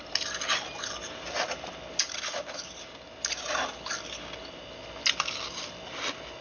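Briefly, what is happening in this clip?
Close-miked crunching and chewing of mouthfuls of soft, powdery freezer frost grown with a humidifier. Crackly chewing runs throughout.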